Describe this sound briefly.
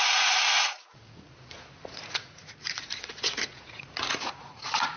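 Homemade motor-driven knife-maker's sanding machine running, stroking a sanding block back and forth along a steel knife blade.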